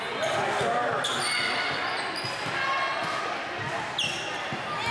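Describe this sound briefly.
Volleyball being played in a large gymnasium: repeated sharp hits and bounces of the ball, echoing, with players and spectators calling and shouting throughout.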